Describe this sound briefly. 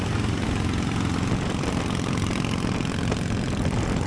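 Harley-Davidson V-twin motorcycle engines running steadily at highway speed, heard from a camera on the bike, with heavy wind noise on the microphone.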